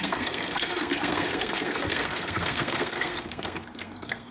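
Engine coolant pouring from a disconnected radiator hose into a cut-open plastic bottle, a steady splashing trickle that dies away near the end.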